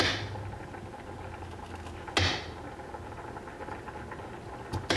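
Kitchen knife chopping through a carrot onto a cutting board, slicing it into discs: three sharp knocks about two seconds apart.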